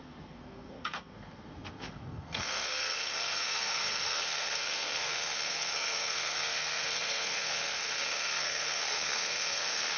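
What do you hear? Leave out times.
Corded SDS-plus rotary hammer drilling a long masonry bit down into a block. After a few knocks.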